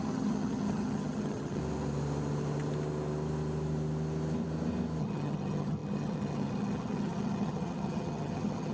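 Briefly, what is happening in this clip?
Truck engine running steadily under way, heard from inside the cab.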